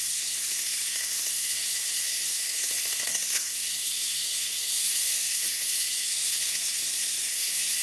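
Hornby Dublo Co-Co locomotive's motor bogie running on test leads, wheels spinning with a steady whine and hiss while a screwdriver scrapes hardened old traction-tyre rubber out of the wheel grooves. A little louder from about four and a half seconds in.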